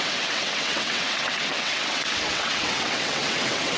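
Steady rush of flowing stream water, an even hiss, with a few faint clicks.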